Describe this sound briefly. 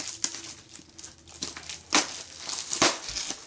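Clear plastic bag wrapping a cardboard box crinkling as hands grip and pull it off. A few separate sharp crackles come first.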